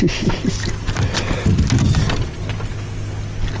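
A short splash as a crappie is swung up out of the water, followed by scattered knocks and thumps as the hooked fish flops and strikes the boat.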